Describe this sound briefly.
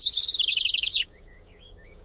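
Birds chirping and calling in a series of separate passages: first a run of quick falling chirps.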